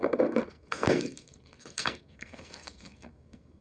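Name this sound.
slime balloon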